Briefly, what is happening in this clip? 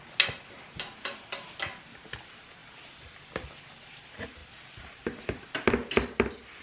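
Hand-held wire potato masher pressing boiled red potatoes in a plastic tub, making a string of irregular knocks and squelches as it strikes the bottom.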